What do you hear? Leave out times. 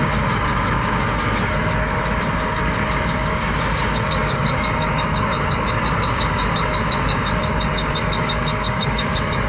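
Combine harvester's engine running steadily.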